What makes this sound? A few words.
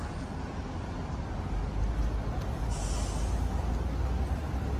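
traffic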